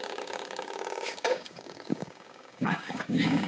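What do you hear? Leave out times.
Puppy growling and yapping as it attacks a doorstop.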